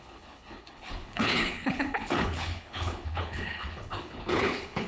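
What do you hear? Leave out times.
A yellow Labrador retriever tugging and jumping at a plastic bucket held by a man: short dog vocal sounds mixed with knocks and scuffs of the bucket and paws on a wooden floor, coming in bursts.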